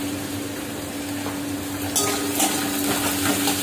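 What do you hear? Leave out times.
Onion and tomato frying in oil in an aluminium kadai with a steady sizzle, over a faint steady hum.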